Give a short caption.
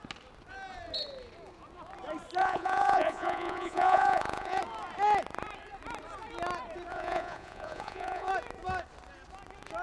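Players on a field hockey pitch shouting short, repeated calls, with sharp clacks of hockey sticks striking the ball in between.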